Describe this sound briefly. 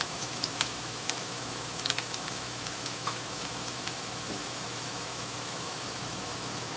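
Chopped onions and cumin seeds sizzling in hot oil in a wok.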